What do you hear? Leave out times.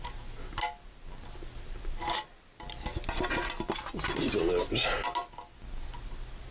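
Pliers working the riveted handle bracket of an aluminum mess-kit pot: scattered metal clicks and clinks.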